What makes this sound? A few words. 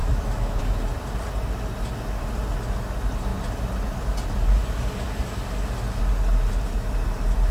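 car engine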